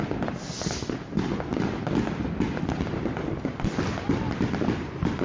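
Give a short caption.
Many fireworks and firecrackers going off at once: a dense, continuous crackle of pops and bangs, now and then with a short high hiss.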